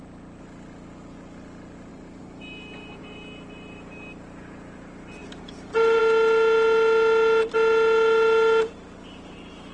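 Steady city traffic hum, then a car horn sounds about five and a half seconds in: a long blast of nearly two seconds and a second, shorter blast right after it, a single steady pitch.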